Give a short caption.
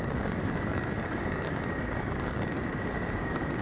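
Electric motor and propeller of a GWS Slow Stick RC park flyer, heard from its onboard camera in flight: a steady high whine over a heavy rumble of wind and airframe vibration.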